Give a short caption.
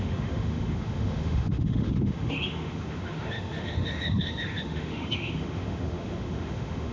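A few short whistled bird calls, some dipping down and back up in pitch.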